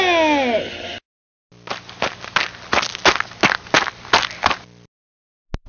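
A voice sliding down in pitch for about a second. Then, after a brief gap, comes a quick run of about ten sharp slaps or knocks, roughly three a second, over a faint low hum, and a single click near the end.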